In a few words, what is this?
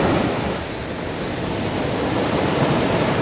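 ocean waves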